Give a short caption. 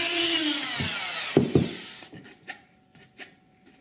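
Dremel rotary tool drilling a pin hole into a cast resin model part.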